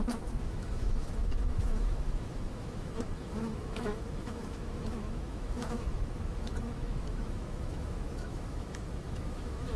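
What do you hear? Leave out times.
Honeybees buzzing steadily over an open hive, with a series of sharp clicks and knocks from a steel hive tool and wooden frames being pried apart.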